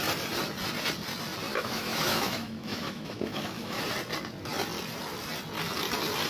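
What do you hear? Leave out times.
Thin plastic bag crinkling and rustling as a helmet is worked out of its wrapping, the noise coming and going unevenly.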